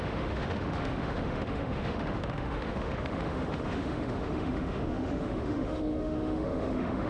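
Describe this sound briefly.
Jet ski engine running steadily at speed, a held engine drone mixed with a heavy rush of wind and water spray.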